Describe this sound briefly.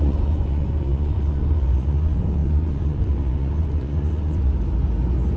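Steady low rumble of a car driving at road speed: tyre and engine noise.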